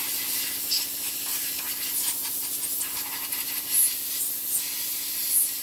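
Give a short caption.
A steady hum with hiss throughout, with scattered light metallic clicks and scrapes from a screwdriver working inside a cast-metal shift motor housing.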